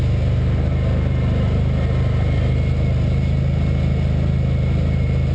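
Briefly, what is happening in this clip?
Can-Am Outlander 1000's V-twin engine running steadily under throttle as the ATV wades along a flooded, muddy trail.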